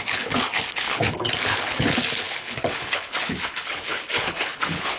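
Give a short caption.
Hands kneading, squeezing and slapping minced meat mixed with diced fat in an enamel basin: irregular wet squelching and slapping.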